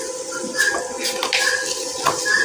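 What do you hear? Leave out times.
A spoon scooping salt from a plastic tub: a few light clicks and scrapes over a steady hum, with short faint chirps recurring throughout.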